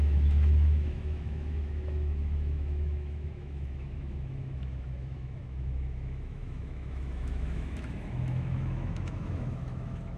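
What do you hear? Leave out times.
A motor vehicle engine running nearby.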